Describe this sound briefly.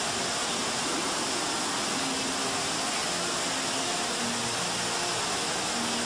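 Water jets of an ornamental fountain shooting up and splashing back down into the pool.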